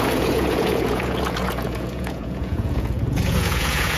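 Liquid natural rubber latex gushing out of a plastic-lined sack into a metal bucket, a steady pour.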